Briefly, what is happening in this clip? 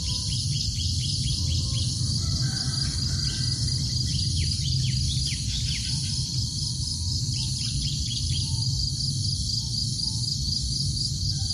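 Steady high-pitched insect chorus with a fast pulsing trill, over a constant low rumble, with short bird chirps scattered throughout.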